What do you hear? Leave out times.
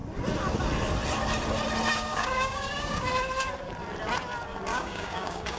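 Racing car engines revving and changing pitch as the cars run through a corner, with people talking over them.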